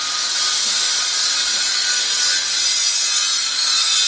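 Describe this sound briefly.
A steady high hiss with faint whining tones in it, unbroken throughout.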